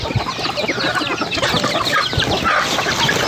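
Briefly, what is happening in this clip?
A flock of poultry feeding, with chickens clucking continuously and many quick short clicks and calls overlapping throughout.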